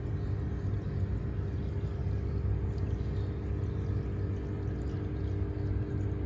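Aquarium pump humming steadily, with water trickling.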